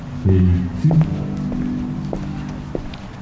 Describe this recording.
jezt Kunst im Marzili 2011, Soundcheck und Sonnenbädeler und Vernissagler.innen in der Nachsaison. Der Nebel schwebt, die Sonne strahlt, der Rundgang kann beginnen.